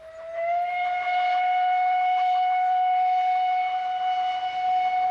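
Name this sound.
steam whistle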